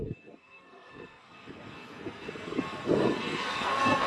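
Norfolk & Western 4-8-0 steam locomotive No. 475 working in reverse, its puffing exhaust growing louder as it approaches. A short thump at the very start.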